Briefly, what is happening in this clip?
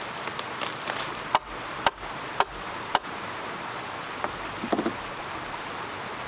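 Wooden poles being knocked and struck while being set in place.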